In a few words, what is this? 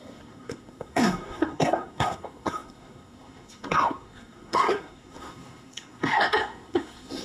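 cough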